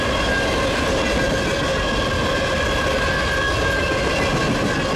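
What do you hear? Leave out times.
Empty hopper cars of a freight train rolling past close by: loud, steady rumble and rattle of wheels on rail, with a continuous high-pitched wheel squeal in several tones over it.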